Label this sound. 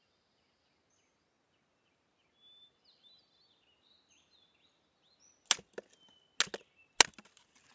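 chopping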